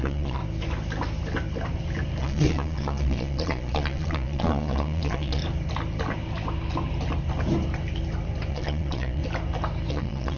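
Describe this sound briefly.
A puppy lapping water from a plastic bucket: a long run of irregular wet clicks and laps, over a steady low hum.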